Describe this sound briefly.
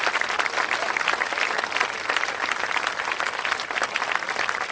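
Audience applauding.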